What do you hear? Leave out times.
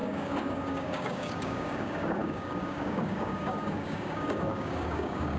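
Tracked hydraulic excavator running: a loud, steady diesel engine drone.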